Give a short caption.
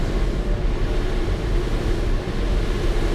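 Steady rush of air over the canopy and fuselage of an engineless ASK 13 two-seat glider in flight, heard from inside the cockpit, with a low rumble underneath.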